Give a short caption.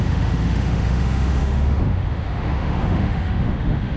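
Motorcycle riding in road traffic, heard from a GoPro mounted on it: a steady engine and wind rumble over the microphone.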